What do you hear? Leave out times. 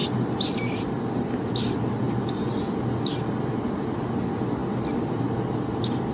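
Baby killdeer chicks peeping.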